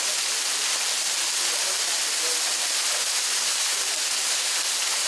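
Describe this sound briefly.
Small waterfall splashing onto rocks: a steady, even hiss of falling water.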